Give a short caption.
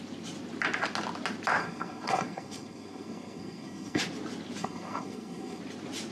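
Plastic stacking cups clicking and knocking as African grey parrots handle them with their beaks.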